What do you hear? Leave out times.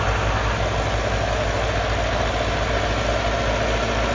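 Massey Ferguson 385's 85 hp four-cylinder diesel engine running steadily under load as the tractor pulls a rotavator through the soil.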